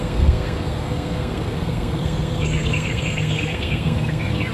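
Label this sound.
songbird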